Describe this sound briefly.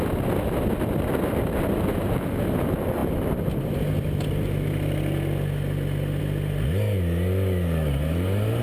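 Motorcycle engine running under way, mixed with a heavy rush of wind on the microphone.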